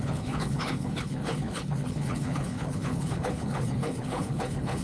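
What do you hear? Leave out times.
A 1950 power hammer pounding a glowing steel billet in a rapid, steady run of blows, forging a sledgehammer head, with a steady low machine hum underneath.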